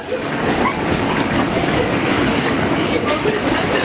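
An R160A subway car heard from inside while running between stations: the steady noise of wheels on rail and the car's running gear fills the cabin.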